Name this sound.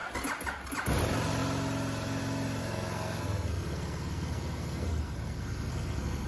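motorcycle engine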